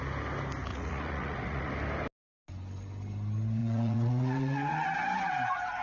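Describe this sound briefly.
A Jeep's engine runs steadily at low speed. After a short break, a Jeep's engine revs hard up and down while its tyres squeal on pavement.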